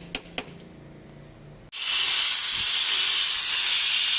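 A few light metal clicks from a screwdriver on a pressure-washer pump's valve caps, then, from about two seconds in, a loud steady hiss of degreaser being sprayed under pressure onto the brass pump manifold to strip the grease.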